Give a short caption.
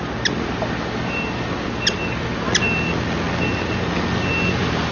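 Hummingbirds at a feeder giving sharp chip calls.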